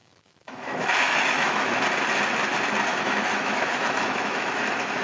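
Countertop blender switched on about half a second in, coming up to speed and then running steadily as it grinds roasted red ginger slices with water into a slurry.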